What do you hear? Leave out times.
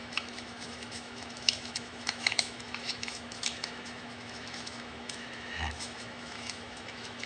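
A square of origami paper being folded and creased by hand against a floor.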